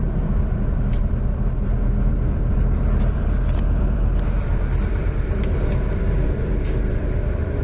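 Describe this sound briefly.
City bus engine and drivetrain running, heard from inside the passenger cabin as the bus drives through town.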